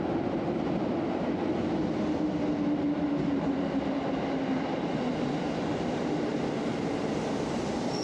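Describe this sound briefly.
JR East 205 series 3100 electric commuter train pulling into an underground station platform.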